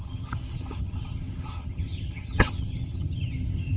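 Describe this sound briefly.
West Highland terrier nosing and rummaging in a black fabric drawstring bag, making a run of light rustles and small clicks.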